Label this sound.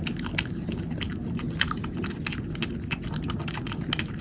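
badger chewing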